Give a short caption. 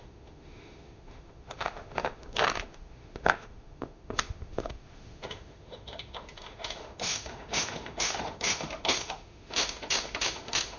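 Socket ratchet tightening the nut and bolt on a motorcycle exhaust clamp.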